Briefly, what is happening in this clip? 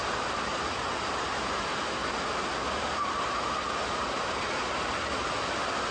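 Steady rushing water and the echoing background din of an indoor water park, an even, unbroken wash of sound.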